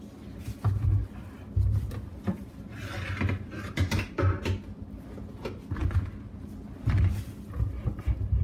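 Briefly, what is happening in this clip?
Scattered light knocks, taps and rustles of gloved hands moving carrots and apples on a tray and setting plastic cups down on the counter; the juicer is not running.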